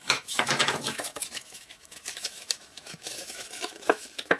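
Bone folder scraping along the scored fold lines of cardstock as they are burnished, followed by the stiff card rustling and crackling as it is creased and folded by hand, with two sharp clicks near the end.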